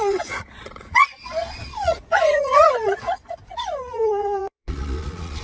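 A dog in a car whining and yelping in high cries that slide up and down, stirred up at the sight of a cat, ending in one long falling whine. After a sudden cut near the end, a steady low hum.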